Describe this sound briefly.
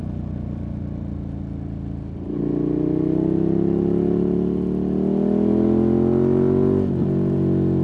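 KTM 1290 Super Adventure S's V-twin through an aftermarket Wings exhaust, pulling under load.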